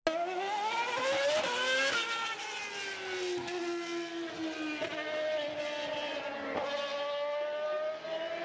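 Renault R28 Formula One car's 2.4-litre V8 running at high revs as it passes. It starts suddenly, climbs in pitch, drops sharply about one and a half seconds in, then runs on as the car pulls away, with gear changes near the middle and later.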